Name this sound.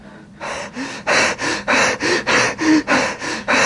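breathing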